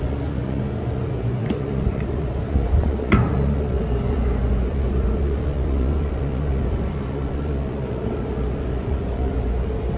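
Steady low machinery drone aboard a container ship at sea, with a couple of short metallic knocks on the steel ladder rungs, the sharpest about three seconds in.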